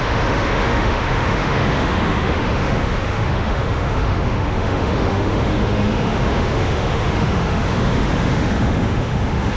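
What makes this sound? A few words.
motorcycle wind noise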